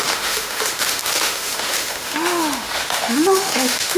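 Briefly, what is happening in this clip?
Paper and wrapping crinkling and rustling as a gift is unwrapped by hand.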